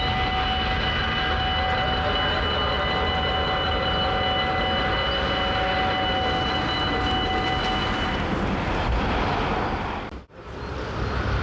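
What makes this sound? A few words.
crossing bell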